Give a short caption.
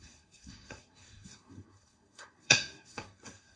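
Dough being rolled out with a thin wooden rolling pin on a silicone mat: soft rubbing and rolling, broken by a few sharp wooden knocks.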